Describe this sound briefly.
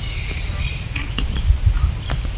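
Outdoor natural ambience.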